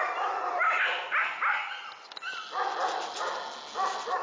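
Young dog barking in short, high-pitched yaps: a quick series of about five in the first two seconds, then a weaker, rougher run of yaps near the end.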